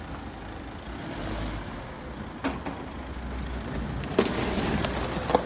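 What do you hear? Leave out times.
Mahindra Thar's turbo-petrol engine running at low revs as the SUV creeps over loose gravel ballast, with a few sharp clicks of stones under the tyres.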